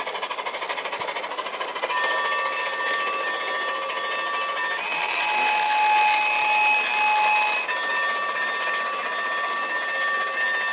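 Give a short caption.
Battery-powered garden-railway Mallet locomotive pulling a train of coaches, with a steady rolling noise from wheels on the track.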